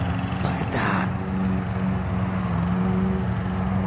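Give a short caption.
Steady low hum of a running motor, wavering slightly in pitch.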